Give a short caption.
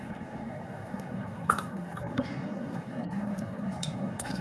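Spoons clinking and tapping against bowls and a glass jar while ingredients are measured out.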